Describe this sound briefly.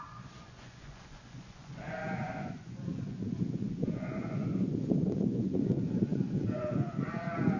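An infant making short babbling sounds, four or five separate little vocalizations, over a low rumbling noise.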